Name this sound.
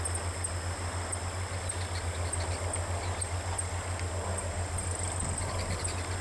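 saffron finch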